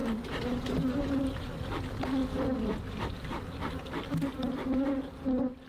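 Honeybees buzzing around an opened hive, a steady, slightly wavering hum, with a few sharp knocks now and then.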